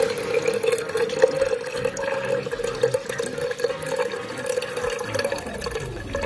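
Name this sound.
pouring liquid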